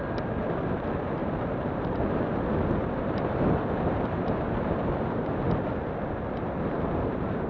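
Wind rushing over the microphone of a handlebar-mounted action camera while a bicycle rolls along an asphalt path, with tyre rumble and a few faint light ticks from the bike.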